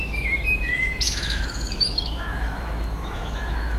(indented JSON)
{
  "title": "Chemin des cris, Chindrieux, France - Merle",
  "date": "2021-03-25 16:30:00",
  "description": "Un beau chant de merle local.",
  "latitude": "45.82",
  "longitude": "5.84",
  "altitude": "239",
  "timezone": "Europe/Paris"
}